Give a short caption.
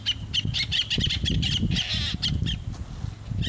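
Black-naped terns calling.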